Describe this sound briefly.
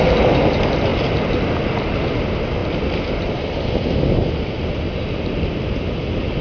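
City traffic heard from a cyclist's helmet camera: a steady rumble of car and truck engines and road noise.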